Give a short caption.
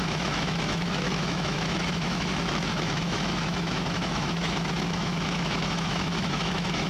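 Diesel engines of asphalt-paving machinery running steadily: a deep, even engine drone with no break.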